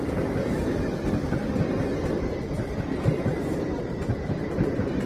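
A motorcycle running steadily along a highway: a low, uneven rumble of engine and road noise.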